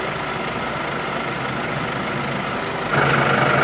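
Vehicle engine idling steadily; about two and a half seconds in it gives way to a louder, steady engine hum with a high whine from a tow truck running beside its tilted loading bed.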